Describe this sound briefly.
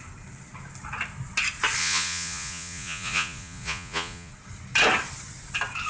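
Chicken and vegetables sizzling in a wok while a metal wok spatula stirs them, scraping and knocking against the wok. The hiss is steady, broken by scattered scrapes.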